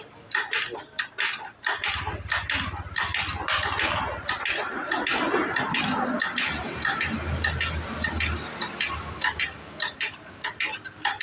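Metal parts of a Kawasaki KLX 150 engine clinking and knocking as they are handled during teardown, a string of sharp clicks throughout. A low hum runs underneath for much of the time.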